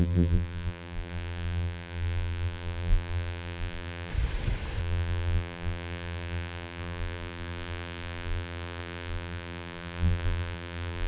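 Wind buffeting the microphone in gusts, strongest at the start and again about nine and a half seconds in, over a steady hiss.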